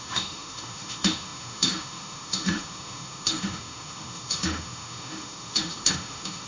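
Zalabia dough balls deep-frying in hot oil for a second fry to crisp them, a steady sizzle. A wire spider skimmer stirs them, clinking against the stainless steel pan about once or twice a second.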